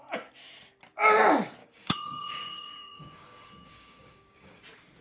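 A man's strained, breathy cry about half a second in, then a single bright chime struck once, ringing out in several clear tones that fade over about two seconds.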